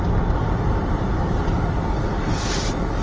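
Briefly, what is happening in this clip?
Audi A6 Avant 4.2 quattro's V8 engine heard from inside the cabin on a rough dirt track, the revs rising and falling, over tyre rumble. Scattered clicks and knocks from the rough ground come through.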